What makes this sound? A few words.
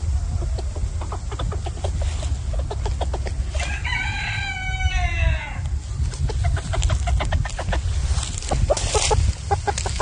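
rooster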